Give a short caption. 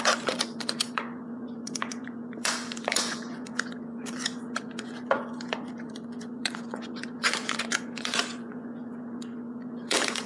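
Stiff clear plastic blister packaging being pried open and handled, crackling and snapping irregularly.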